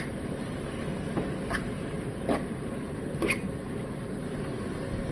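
Ground turkey and onions cooking in a pot: a low steady hiss with four sharp pops or ticks scattered through it.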